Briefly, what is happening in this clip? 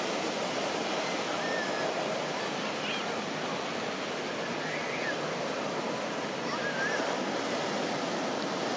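Surf washing on the beach, with faint voices from the beach crowd.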